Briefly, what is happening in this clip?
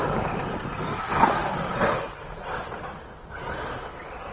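Radio-controlled monster truck driving over a dirt track: motor and tyres on loose dirt, the sound surging and dropping, mixed with wind rush on the microphone.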